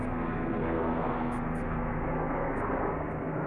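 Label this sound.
helicopter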